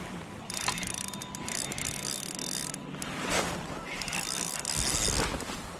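Spinning reel being cranked in two spells, its gears whirring with fine ticks, as a hooked spotted bass is reeled in.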